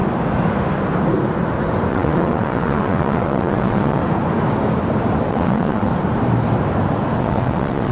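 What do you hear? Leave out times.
City street traffic: cars passing on the street under the elevated rail line, a steady, unbroken rumble of engine and tyre noise.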